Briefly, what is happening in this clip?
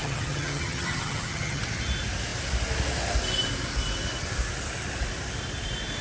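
Street traffic: motorcycles and cars passing with a steady low engine rumble, and a few short high-pitched beeps or chirps now and then.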